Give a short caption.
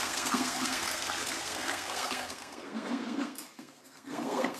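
A toilet flushing.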